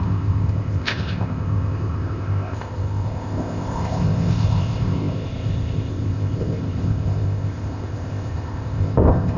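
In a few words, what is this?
kitchen utensils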